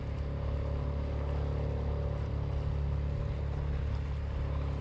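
Boat motor running steadily with an even hum.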